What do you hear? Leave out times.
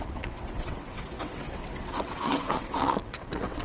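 Mountain bike ridden over a rough trail: tyres crunching over stones and dirt and the bike rattling with many small knocks, with wind rumble on the camera microphone.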